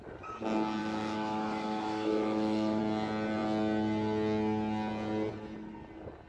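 Cruise ship's horn sounding one long, deep, steady blast of about five seconds, starting about half a second in.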